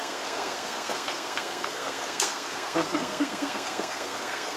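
Steady rushing hiss of aquarium filtration water, with a few light clicks and a soft knock about three seconds in.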